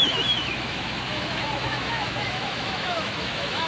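Muddy floodwater rushing in a steady, loud torrent across a road. A high-pitched wavering cry at the start and faint voices sit over it.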